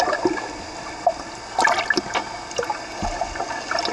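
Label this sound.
water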